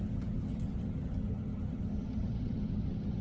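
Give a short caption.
Inside a moving city bus: the engine running with a steady hum over a low road rumble.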